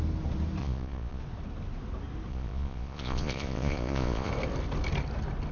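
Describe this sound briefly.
Airport terminal corridor ambience.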